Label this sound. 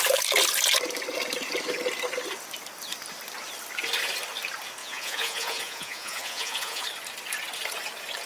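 water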